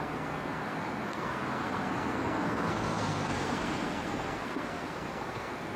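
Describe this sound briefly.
London Underground C or D Stock train approaching on the District line tracks: steady running rumble growing louder as it nears, with a faint whine rising slightly in pitch.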